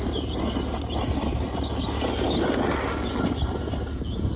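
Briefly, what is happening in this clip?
Arrma Big Rock 6S RC monster truck's brushless electric motor whining up to speed in several surges, with tyres spinning and spraying dirt as it slides through drifts.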